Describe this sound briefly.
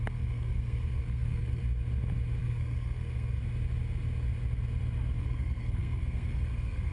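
Light aircraft's engine and propeller droning steadily, heard from inside the cabin of a skydiving jump plane in flight.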